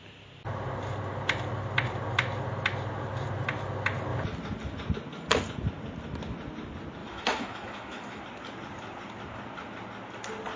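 Garment steamer running: a steady hum about a second in, with sharp clicks and knocks as it is handled. Near the middle it gives way to a steady hiss with a few more knocks.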